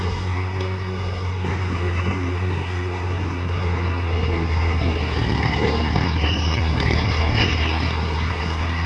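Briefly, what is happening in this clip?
Heavy diesel engine running steadily at low speed.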